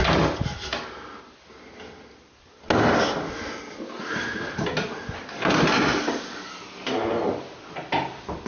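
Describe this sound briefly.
A wooden folding attic ladder being folded up and pushed into the ceiling: a series of knocks, creaks and rattles from its wooden sections and metal hinges and springs.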